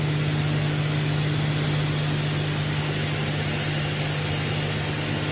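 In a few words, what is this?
CNC machine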